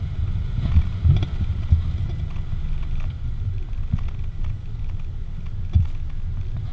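Engine of a doorless off-road 4x4 running low and steady as it crawls over a dirt trail, with several sharp knocks and clunks from the vehicle going over bumps.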